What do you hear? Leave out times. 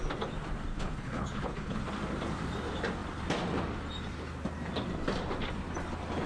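Diesel engines of a Komatsu D58E crawler bulldozer and a dump truck running, with clattering and rumbling of rock as the truck tips its load onto the pile.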